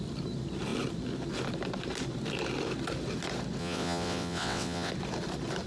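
Crunchy Cheez Doodles baked cheese puffs being chewed, with the crinkly plastic snack bag rustling in sharp crackles as a hand reaches into it for more.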